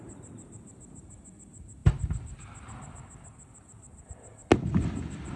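Two aerial firework shells bursting, about three seconds apart: each a sharp boom followed by a low rolling echo.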